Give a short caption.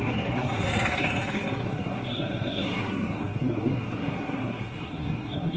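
Street traffic heard from a moving car: a steady rumble of engines and tyres.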